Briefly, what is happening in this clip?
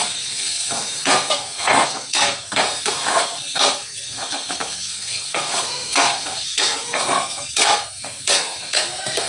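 Boneless chicken cubes sizzling as they fry in a little oil in a metal pan, browning until they change colour, while a spoon stirs them and scrapes and clinks against the pan at irregular moments.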